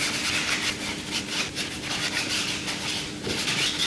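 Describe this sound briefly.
Scattered clicks and taps of paint tubes and tools handled on a hard surface.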